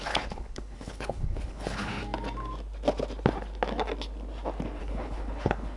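Handling noise of a cardboard product box: scattered taps, scrapes and rustles as the iPad Air box is shifted around in its shipping carton and its lid is slowly slid up off the base.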